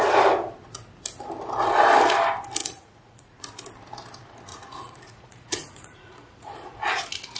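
Small magnetic balls in a block sliding and rubbing on a table, with a few drawn-out swishes (the longest about one and a half seconds in) among scattered light clicks as balls snap together.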